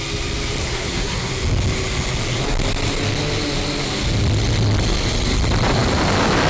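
Syma X8C quadcopter's motors and propellers heard through a camera mounted on the drone, with loud low wind buffeting on the microphone. The motor whine wavers in pitch, and a louder rush of wind and propeller noise builds from about five and a half seconds in as the drone banks.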